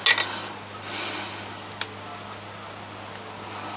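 Metal tweezers clicking against a board as a cut-out decal is picked up: one sharp click about a quarter second in, then a fainter tick about two seconds in, over a faint steady hum.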